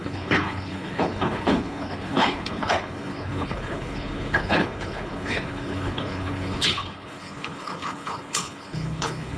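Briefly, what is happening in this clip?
Repeated metallic clinks, clicks and knocks of hand work: a hydraulic cylinder's pins and fittings being handled as it is fitted as a top link on a tractor's three-point hitch and its hoses connected.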